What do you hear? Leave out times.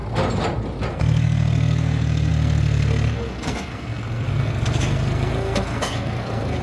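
Diesel tractor and backhoe loader engines running steadily, with scattered metallic clanks and knocks.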